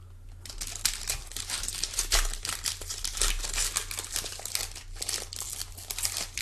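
Foil wrapper of a Prizm basketball card pack crinkling and tearing as it is pulled open by hand, starting about half a second in.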